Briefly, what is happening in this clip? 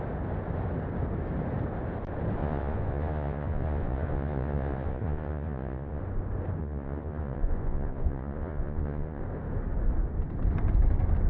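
Daihatsu Feroza 4x4 driving along a dirt and gravel track: a steady low engine hum over the rough noise of tyres on the dirt.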